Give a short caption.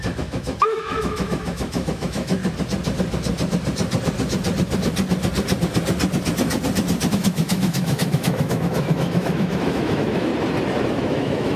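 Steam locomotive working hard at the head of a freight train, its exhaust beating rapidly and rhythmically.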